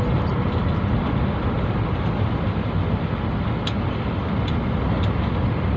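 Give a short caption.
Steady low rumble of a car's engine and tyres on the road while driving at an even speed, heard from inside the cabin.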